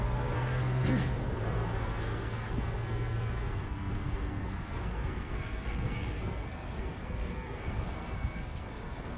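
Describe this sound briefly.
Wind and road noise rumbling on the microphone of a bicycle-mounted camera during a ride, with motor traffic passing on the adjacent road.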